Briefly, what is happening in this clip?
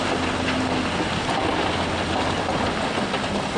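Heavy earthmoving machinery running with a steady low engine hum, with scattered knocks and clatter of stones throughout.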